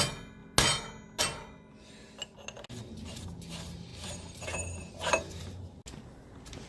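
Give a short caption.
Hand tools working on a steel hydraulic accumulator bottle as its oil-port fitting is broken loose: a run of metallic clinks.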